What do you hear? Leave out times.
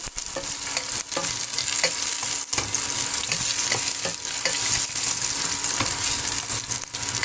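Garlic, ginger and onion sizzling in hot oil in a pot, frying toward golden brown, while a plastic ladle stirs them, scraping and clicking against the pan.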